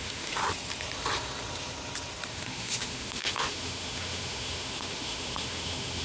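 Irregular soft taps and brief rustles in dry grass and leaf litter, the loudest a few clicks about three to three and a half seconds in, over a low steady rumble.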